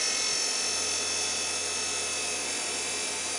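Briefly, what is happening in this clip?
Abrasive chop saw cutting a steel plate: a few clicks as the piece is clamped.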